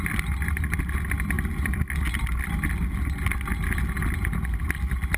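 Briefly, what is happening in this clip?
Mountain bike riding over a dry, rocky dirt trail: a steady low wind rumble on the microphone, tyre noise from the dirt and stones, and constant small rattling clicks from the bike.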